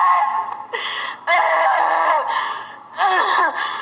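Loud human cries and wails in three bursts with short pauses between, the cries of people being prayed over during a deliverance prayer, heard through a television's speaker.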